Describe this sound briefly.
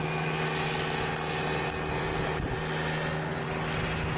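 Motorized hang glider (ultralight trike) engine and pusher propeller running steadily.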